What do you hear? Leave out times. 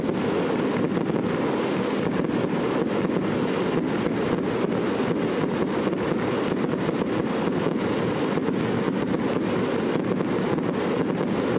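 Professional fireworks display.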